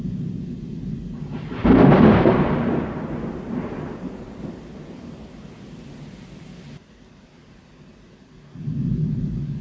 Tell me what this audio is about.
Sound effects > Natural elements and explosions
Thunder at night 02
lightning, wind, thunder, nature, storm, rain, thunder-storm, rainstorm, thunderstorm, weather